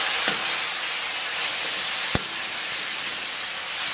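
Sliced pork sizzling in hot oil in a wok, a steady frying hiss, as a metal spatula stirs it, knocking against the wok a couple of times.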